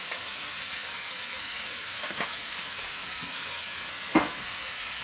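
String beans, carrots and cabbage sizzling steadily as they fry in a pot, with a faint tap about two seconds in and a sharper knock about four seconds in.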